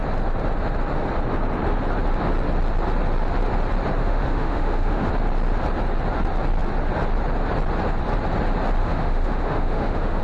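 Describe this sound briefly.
Loud, steady wind noise from air rushing past the microphone on a hang glider in flight.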